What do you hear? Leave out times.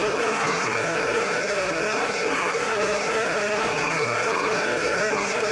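RC helicopter's motor and rotor running at a steady speed, close up, with an unchanging pitch.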